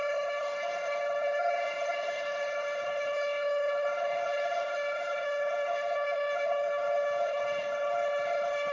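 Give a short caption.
Federal Signal 2T22 dual-tone rotating outdoor warning siren sounding its steady alert signal: two loud tones held together as a chord, unchanging in pitch.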